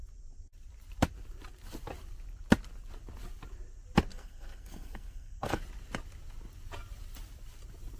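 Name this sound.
chopping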